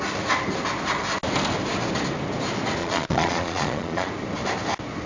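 Dry-erase marker writing on a whiteboard: a faint run of short, uneven scratchy strokes as words are written line by line.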